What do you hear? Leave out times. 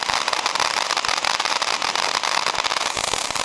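Ground fountain firework spraying sparks: a steady, dense hiss dotted with rapid crackles that keeps up without a break.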